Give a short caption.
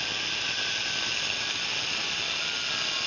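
Electric angle grinder with an abrasive cutoff wheel spinning up and cutting through a steel support bar, a steady high grinding sound.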